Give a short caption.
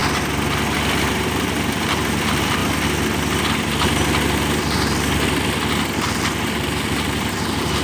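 Combine harvester engine running steadily at an even speed, with no revving.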